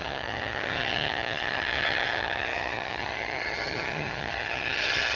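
Mitsubishi F-2 fighter's single F110 turbofan running at taxi power: a steady high whine that wavers slightly in pitch over a rushing hiss.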